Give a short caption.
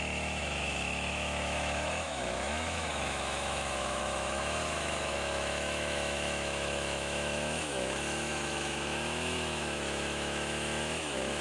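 Stihl two-stroke chainsaw engine running steadily at idle, not cutting, its pitch wavering slightly.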